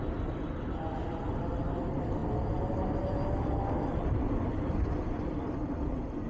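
Electric bike with a 48V 1000W rear hub motor conversion riding along a smooth tarmac street: steady wind and road rumble, with a faint wavering whine through the middle.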